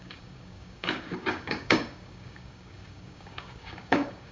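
Knocks and clatter of a monitor stand's base being handled and pressed onto the monitor: a quick run of about four knocks about a second in, then one sharp knock near the end.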